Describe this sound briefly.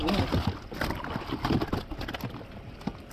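Irregular knocks and slaps of barramundi on a stringer being lifted and handled in an inflatable fishing boat.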